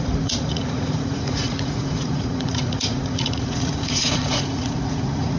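A few light clicks and taps from handling small plastic doll accessories on the cardboard playset, the sharpest about half a second in and about three seconds in, over a faint steady hum.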